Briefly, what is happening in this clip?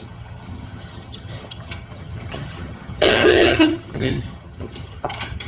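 A woman coughing into her hand while eating noodle soup.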